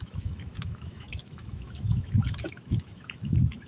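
Wet trammel net being hauled up over the side of a small boat, water dripping and splashing back into the river. Several low thumps land in the second half, the loudest near the end.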